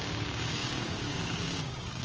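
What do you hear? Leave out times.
Several demolition derby cars' engines revving and running hard together, rising and falling in pitch.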